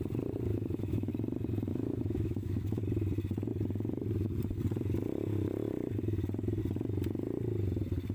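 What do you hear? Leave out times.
Small 110 cc pit-bike engine running continuously while being ridden, its revs swelling and easing a little with no hard revving.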